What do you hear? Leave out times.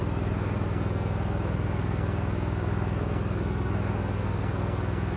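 Kohler Courage 20 engine of a Cub Cadet LT1045 lawn tractor running.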